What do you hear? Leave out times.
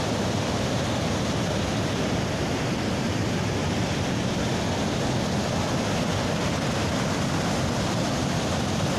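Fast mountain stream rushing over rocks in whitewater rapids, a steady unbroken roar of water.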